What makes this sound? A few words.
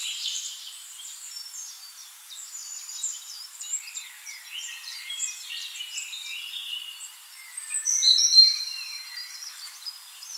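bird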